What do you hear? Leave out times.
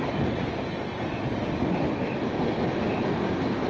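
Indian Railways passenger train running at speed, heard from on board: a loud, steady rumble and rattle of wheels on the rails, with another train passing close on the adjacent track.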